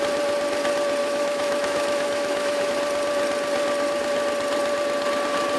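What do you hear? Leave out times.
Small vintage stationary petrol engine running steadily with a fast, even chatter, over a steady high whine.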